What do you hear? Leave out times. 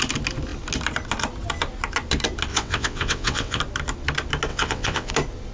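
Typing on a HyperX Alloy Origins 60 mechanical keyboard with HyperX Red linear switches and double-shot PBT keycaps: a continuous run of quick key clacks as the keys bottom out.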